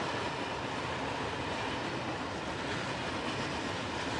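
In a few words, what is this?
freight train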